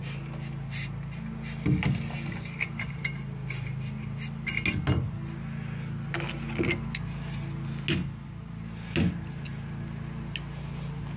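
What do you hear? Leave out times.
Scattered sharp clicks and knocks as metal pliers handle brittle, liquid-nitrogen-frozen pieces of Line-X coating against a steel bowl and wood, over a steady low hum.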